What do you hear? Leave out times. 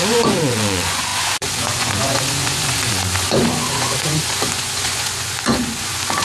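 Crickets and beetles sizzling as they are stir-fried in a metal wok, with a metal spatula scraping and clicking against the pan many times over.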